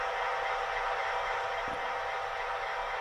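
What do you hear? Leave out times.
Diesel locomotive sound from an MTH Proto-Sound decoder, played through the HO-scale model's small speaker: a steady, thin engine hum without bass.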